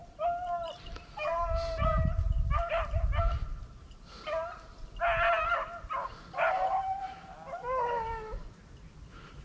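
Rabbit hounds baying on a rabbit's trail: a string of drawn-out, pitched bawls from more than one dog, with two voices overlapping near the end.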